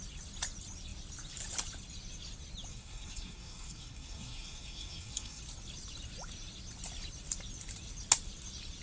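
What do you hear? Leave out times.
Wet mud and water: scattered small drips, pops and squelches over a steady low background rumble.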